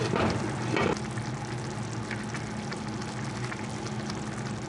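Tomato sauce simmering and sizzling in a skillet, with two sharp knocks in the first second and a steady low hum underneath.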